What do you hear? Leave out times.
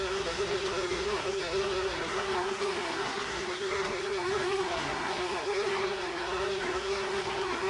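Red wet-and-dry canister vacuum running steadily with a constant whine as its hose is worked over the couch and the floorboards.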